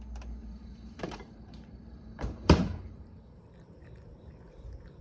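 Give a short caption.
Household knocks: two light clicks.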